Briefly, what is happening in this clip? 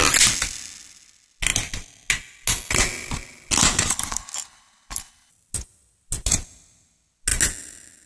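Stiff printed-board 3D puzzle pieces handled and slotted together by hand: irregular clicks, taps and scratchy crackles in short clusters with silent gaps between.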